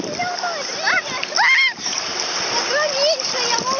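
Sea water sloshing and splashing right at the microphone in small waves, with high voices calling out a few times over it, loudest a little under two seconds in.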